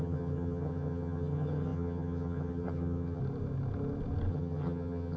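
Steady low rumble of a mountain bike rolling along a wet paved path, picked up by a camera mounted on the bike, with a faint click or two.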